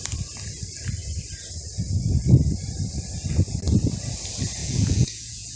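A steady high insect chorus, with footsteps crunching on a gravel road that stop suddenly about four and a half seconds in.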